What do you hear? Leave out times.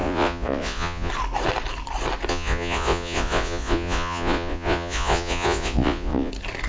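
Big mouthfuls of soft crushed ice being bitten and chewed, close-miked: a dense run of quick, crackling crunches that goes on without a break.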